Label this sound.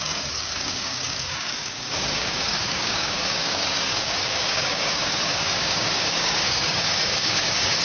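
toy train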